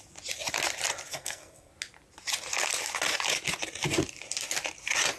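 Soft rustling and crinkling of baseball cards and wax-paper pack wrappers being handled, in a run of short scratchy bursts that is busiest in the middle.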